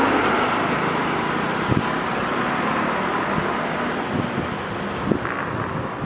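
City street traffic with motor scooters passing, a steady noise that slowly fades, with a couple of brief knocks along the way.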